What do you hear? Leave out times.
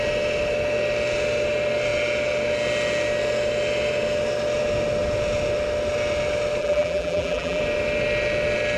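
Tool and cutter grinder running with a steady motor and spindle whine while its grinding wheel takes light sharpening cuts on the teeth of a milling cutter mounted on its arbor.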